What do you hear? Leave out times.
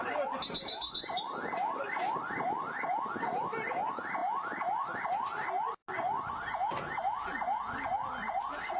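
Emergency-vehicle siren in yelp mode.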